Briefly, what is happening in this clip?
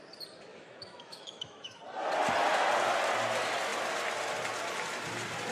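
Basketball game sounds on a wooden court: a ball bouncing and sneakers squeaking.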